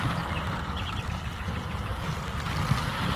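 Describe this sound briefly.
Battery-powered knockoff Thomas toy train running fast around a lightweight plastic track, its small electric motor and plastic gearing making a steady running noise.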